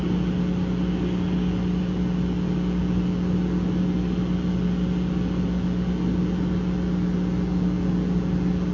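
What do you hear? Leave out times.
A steady, unbroken hum with constant low tones over a hiss, holding the same level throughout; no bird call stands out above it.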